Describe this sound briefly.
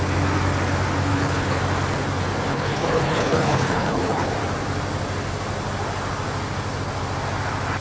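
Road traffic: cars passing on a motorway in repeated swells of tyre and engine noise over a steady low hum, with a few abrupt changes where the sound cuts.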